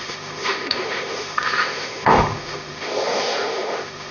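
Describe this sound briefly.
A few light clicks and knocks.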